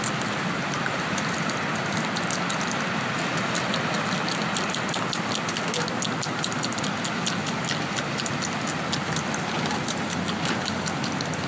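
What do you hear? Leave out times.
Groundhog chewing soft banana.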